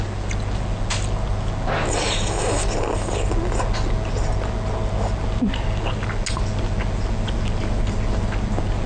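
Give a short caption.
Close-up eating sounds: a person biting and chewing half-cooked shrimp.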